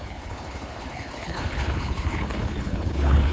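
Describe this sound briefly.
Motorcycle ride through town traffic: steady engine, wind and road noise, with vehicle horns honking.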